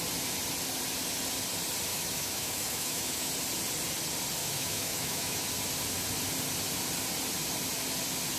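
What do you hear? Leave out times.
Steady machine noise of a biscuit production line running: an even hiss with a faint steady hum from its conveyors and gear motors.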